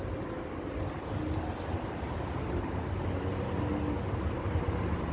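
Low, steady rumble of a train approaching from far down the line, growing slightly louder.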